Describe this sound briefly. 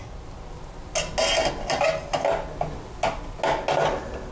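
Screwdriver driving a CPU cooler's mounting screw down through the heatsink bracket: irregular light metal clicks and clinks as the screw is turned and the tool touches the metal.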